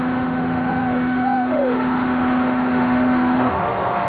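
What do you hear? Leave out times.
Microlight trike engine running steadily with a strong even drone while the aircraft taxis over a rough dirt strip.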